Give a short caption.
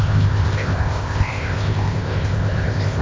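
Busy city street ambience: a steady low hum of idling and passing vehicle engines, with the voices of passers-by.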